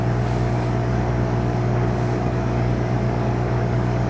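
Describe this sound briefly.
Steady electrical machine hum, with a strong low tone and a few fainter higher tones, unchanging in level.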